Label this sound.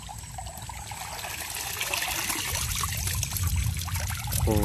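water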